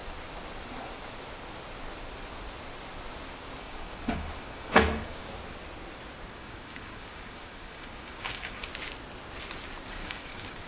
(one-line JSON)
{"title": "quarry, Marušići, Croatia - void voices - stony chambers of exploitation - reflector", "date": "2012-09-10 14:15:00", "description": "broken reflector moved by wind, hitting metal column", "latitude": "45.41", "longitude": "13.74", "altitude": "269", "timezone": "Europe/Zagreb"}